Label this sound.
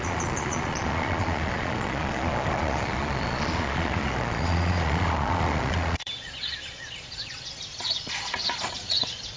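birds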